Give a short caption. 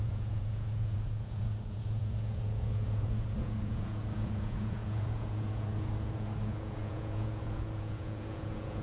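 Small passenger motorboat's engine running at a steady speed while underway: a constant, even drone. Wind and water noise rush along under it.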